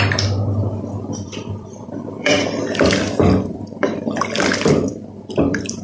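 Wooden spoon stirring rice and chicken pieces in hot broth in a cooking pot: irregular sloshing and scraping strokes that start about two and a half seconds in, the first one the sharpest. Before that, a steady low hum fades out about half a second in.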